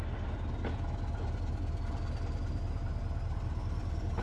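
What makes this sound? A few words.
diesel train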